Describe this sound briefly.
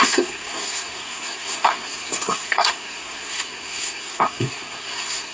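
Sheets of paper and cardstock being handled on a wooden desktop: soft rustles and light taps, coming at irregular moments.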